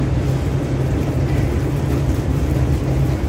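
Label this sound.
dough handling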